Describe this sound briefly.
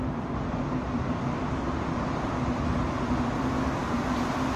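Rubber-tyred Montreal Metro train arriving into the station from the tunnel.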